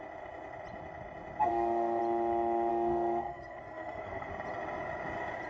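RC truck sound unit in a 1:14 Tamiya Knight Hauler: simulated diesel engine running, with a loud multi-tone air horn blown once for about a second and a half, starting just under two seconds in.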